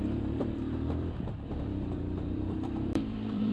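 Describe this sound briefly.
Small motorcycle engine running as it is ridden on a dirt track.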